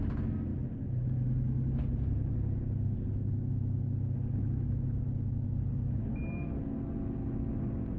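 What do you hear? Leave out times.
Mercedes-Benz Citaro bus heard from inside while under way: its OM457LA six-cylinder diesel engine runs with road noise, the engine note rising and falling as the bus speeds up and slows.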